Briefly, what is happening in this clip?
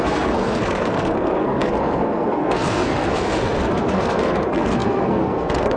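Dense rapid automatic gunfire mixed with explosions.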